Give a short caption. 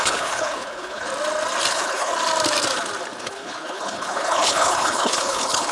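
Electric motor and gear drive of a Traxxas TRX-4 RC crawler whining, the pitch rising and falling with the throttle as it creeps over rocks. Tyres crunch on gravel and stones click and knock under the wheels.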